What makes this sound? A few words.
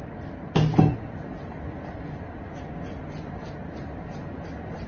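shoe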